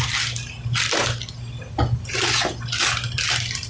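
Rustling and handling sounds as objects are moved and picked up off a table, with a couple of soft knocks about one and two seconds in, under a steady low hum.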